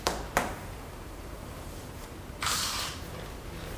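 Chalk on a chalkboard: two sharp taps in the first second, then a short scratchy stroke about three seconds in as a line is drawn.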